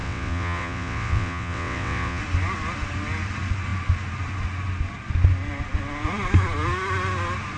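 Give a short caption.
Off-road motorcycle engine running hard at racing speed, its pitch wavering up and down as the throttle is worked, with wind noise on the onboard camera microphone and frequent short low thumps from the rough ground.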